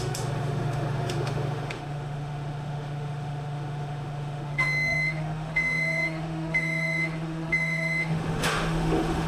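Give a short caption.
Koizumi microwave oven.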